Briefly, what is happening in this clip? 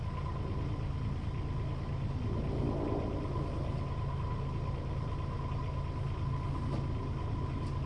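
Kubota U10 mini excavator's diesel engine idling steadily.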